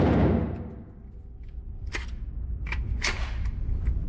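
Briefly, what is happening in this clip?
Shots from a short-barrelled 5.56 CZ BREN 2 MS rifle in an enclosed indoor range, each with a ringing tail off the walls.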